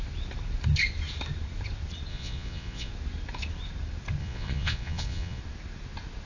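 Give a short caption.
Tennis rally on a hard court.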